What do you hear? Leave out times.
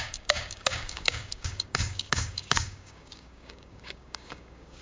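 A wooden mallet drives a capped metal tent peg into the ground.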